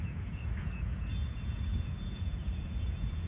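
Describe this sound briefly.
Outdoor riverside ambience: a steady low rumble.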